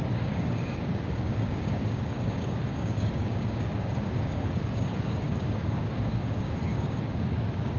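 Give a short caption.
Steady low rumble of tyre and engine noise from a road vehicle at motorway speed, heard from inside the cabin.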